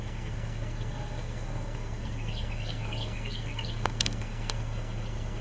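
A small bird singing a quick run of about eight repeated chirping notes midway through, over a steady low hum. A few sharp clicks follow about four seconds in.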